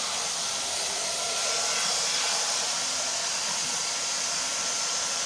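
Nikai drum vacuum cleaner running steadily at full suction with its floor nozzle on tiles: an even, rushing hiss with a faint high whine.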